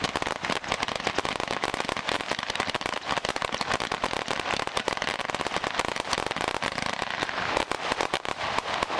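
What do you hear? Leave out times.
A fireworks display going off in a dense, unbroken run of sharp crackles and pops with no let-up.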